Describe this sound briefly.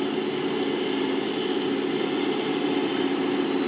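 Diesel farm machinery running steadily: a tractor pulling a loaded silage trailer, with more tractors and a forage harvester working further off.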